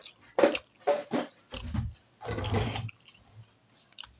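Close-miked chewing of a mouthful of fried chicken and rice: a run of loud, wet chewing sounds in the first three seconds, then only faint mouth clicks.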